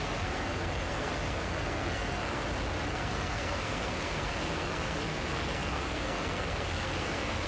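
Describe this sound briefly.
Loud, steady roar of running machinery in a ship's engine room, an even noise over a low hum.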